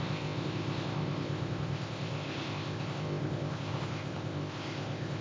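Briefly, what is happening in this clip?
Cirrus light aircraft's piston engine and propeller droning steadily, heard from inside the cockpit, with a constant low hum and a hiss of air over it.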